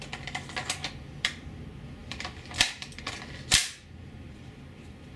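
Sharp clicks and snaps of a Tiberius T8.1 paintball pistol being handled and loaded. A run of small clicks comes first, then stronger snaps about one and a half, three and four seconds in; the last is the loudest.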